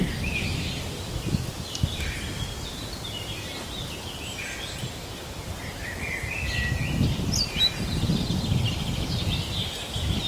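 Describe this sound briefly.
Woodland songbirds singing and calling: many short chirps and trills overlapping, with intermittent low rumbles underneath.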